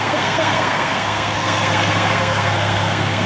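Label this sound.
toy motor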